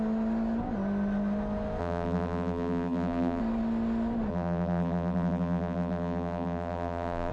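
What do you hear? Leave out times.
Onboard sound of a Lada VFTS rally prototype's Fiat 2-litre twin-cam four-cylinder engine, driven hard at high revs through a special stage, its pitch stepping with each gear change.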